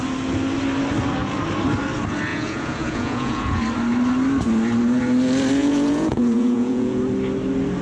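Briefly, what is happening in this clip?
GT3 race car engines at full racing revs, passing one after another: the pitch keeps climbing and snapping back down as the cars change gear, with several engines overlapping.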